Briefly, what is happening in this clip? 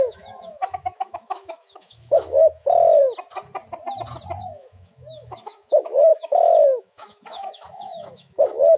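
Spotted dove (tekukur) cooing.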